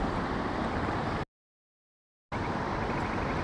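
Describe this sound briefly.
Steady rush of flowing river water.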